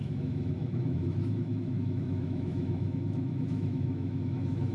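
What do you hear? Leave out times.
Twin Detroit Diesel engines of a Pacemaker 46 motor yacht running steadily at low speed, a deep, even engine rumble.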